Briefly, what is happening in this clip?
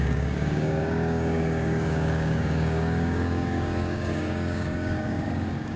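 Small boat's outboard motor running steadily at speed over a rushing noise.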